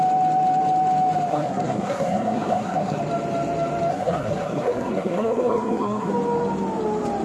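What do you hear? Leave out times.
Tissue-paper and napkin folding machines running: a steady high motor whine over dense mechanical clatter.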